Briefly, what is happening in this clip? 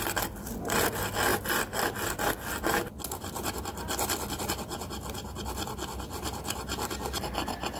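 A small plastic lighter part is scrubbed by hand in quick rubbing strokes.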